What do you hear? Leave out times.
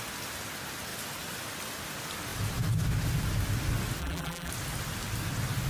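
Steady rain hiss.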